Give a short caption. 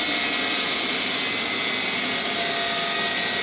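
Woodmizer LT40 band sawmill running and sawing a big oak log: a steady high hiss from the band blade and mill.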